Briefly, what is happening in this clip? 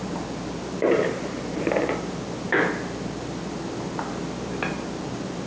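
A spoon scooping whipped cream from a bowl into a glass trifle bowl: several soft knocks and scrapes of the spoon against the bowls.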